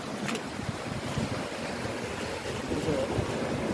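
Wind buffeting the phone's microphone over sloshing shallow water as someone wades barefoot through it, with a sharp click about half a second in.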